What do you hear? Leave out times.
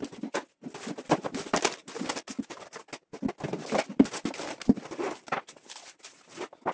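Food packets and jars being taken out of a kitchen cupboard. Quick, irregular knocks and clatters against the shelf, mixed with the rustle of plastic packaging.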